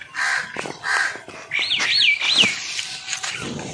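Birds calling: short calls repeated a couple of times a second, and a whistled call that rises and falls three times about two seconds in.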